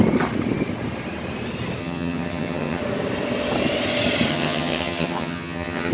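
Electric motor of a 2017 Lincoln Navigator's power-folding third-row seat running with a steady whir that swells and then fades near the end, after a single thump about half a second in.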